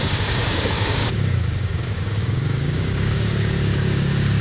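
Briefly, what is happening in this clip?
Small off-road ATV and buggy engines running with a steady low drone.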